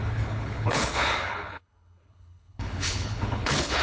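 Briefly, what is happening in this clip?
Handgun shots echoing in an indoor shooting range: a semi-automatic pistol and a stainless revolver.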